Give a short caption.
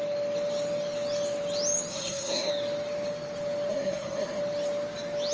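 Birds calling in a tree.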